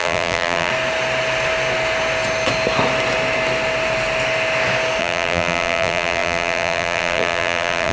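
Steady fan hum with one constant pitched tone through it, even in level, with a couple of faint clicks.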